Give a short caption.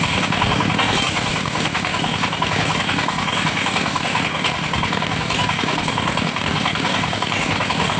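Diesel-driven circular sawmill running steadily while its large disc blade rips a small teak log into battens. The cutting noise rides over the engine.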